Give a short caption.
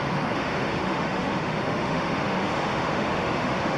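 Airbus A319 jet airliner rolling out on the runway after touchdown: a steady rush of jet engine noise.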